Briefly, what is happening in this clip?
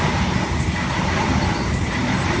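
An 8-car H-set 'Oscar' electric multiple unit passing close by without stopping: a loud, steady rumble of steel wheels on rails as the cars go past.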